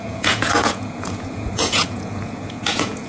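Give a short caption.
Metal spoon stirring bread pieces in a milky mixture in a bowl, clinking against the bowl now and then: about eight sharp, irregular clinks with soft wet squishing between them.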